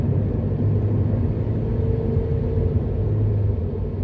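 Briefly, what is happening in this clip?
Car engine and tyre noise heard from inside the cabin while driving.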